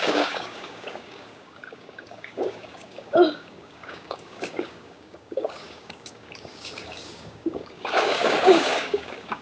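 Pool water splashing and dribbling as someone moves about on an inflatable float, with a larger splash at the start and another about seven and a half seconds in.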